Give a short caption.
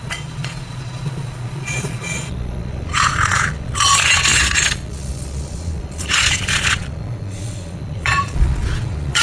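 Small steel bolts, nuts and a spring dropped into a stainless steel cup, making sharp metallic clinks.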